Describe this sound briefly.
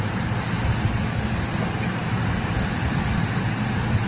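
Seafood green onion pancake frying in oil on a griddle: a steady sizzle over a constant low hum.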